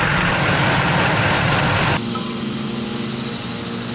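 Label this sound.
truck engine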